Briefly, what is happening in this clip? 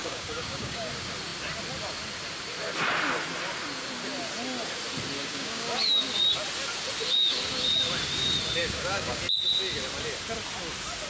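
Indistinct voices of footballers talking on an outdoor pitch.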